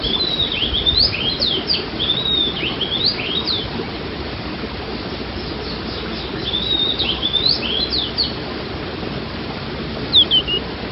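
Oriental magpie-robin singing: two phrases of varied high whistles, each a few seconds long, then a brief call near the end.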